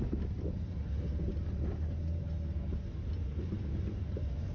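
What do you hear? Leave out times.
Steady low rumble of a Jeep engine running at crawling speed.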